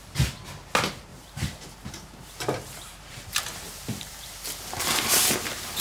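A series of separate knocks and bumps from things being handled in a cupboard, then, near the end, the crinkling of a crumpled sheet of paper being unfolded.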